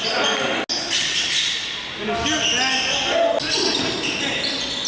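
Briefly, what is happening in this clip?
A voice going almost without a break, echoing in a large gymnasium, over a basketball bouncing on the hardwood floor.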